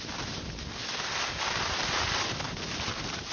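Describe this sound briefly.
Wind buffeting the microphone of a camera carried down a ski slope at speed, mixed with the hiss and scrape of snow under the rider.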